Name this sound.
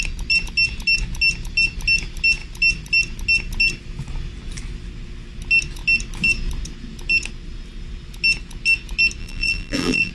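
barcode scanner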